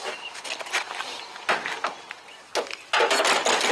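Rusty sheet-metal pieces of a car floor clanking and scraping as a cut floor brace is pried and pulled loose by hand, in a run of separate knocks with a louder, harsher scrape about three seconds in.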